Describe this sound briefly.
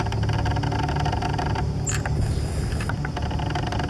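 Steady engine drone with a low hum. A fuller band of evenly spaced tones swells and fades several times, and a few faint, short, high ticks come through.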